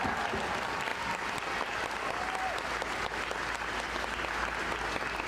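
Audience applauding: a dense, steady patter of many hands clapping, with a voice or two faintly over it.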